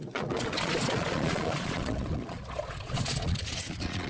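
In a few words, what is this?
water splash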